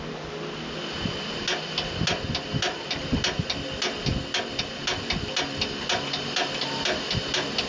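Knife chopping on a cutting board: a steady run of sharp strokes, about two a second with lighter ones between, starting about a second in.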